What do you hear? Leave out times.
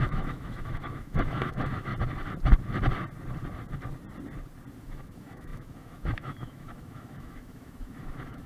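Quad bike (ATV) engine running at low speed, with scattered knocks and rattles as it moves.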